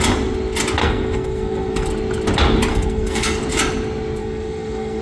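A series of about eight sharp clicks and knocks at irregular intervals, over a steady low hum.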